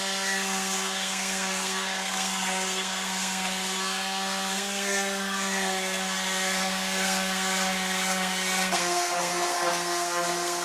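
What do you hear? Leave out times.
Handheld power sander's motor running steadily, sanding burnt clutch-disc residue and rust off the steel faces of a Bush Hog slip clutch.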